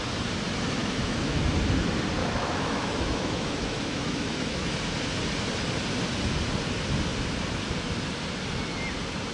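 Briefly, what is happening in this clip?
Ocean surf washing onto a sandy beach: a steady hiss of small breaking waves, swelling a little now and then, over an irregular low rumble of wind on the microphone.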